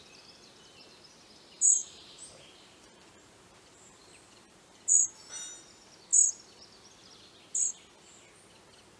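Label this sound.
pied flycatcher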